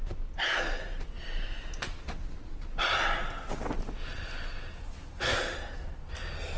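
A man breathing heavily: slow, loud breaths about one every two and a half seconds, with softer breaths in between.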